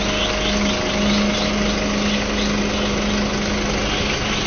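Isuzu 600P truck's diesel engine idling steadily while parked to work the aerial platform, with an even hum and a higher tone over it.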